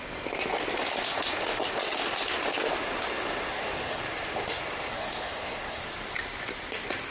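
Cat crunching dry kibble eaten from a hand: a quick run of crisp crunches for a couple of seconds, then scattered single crunches.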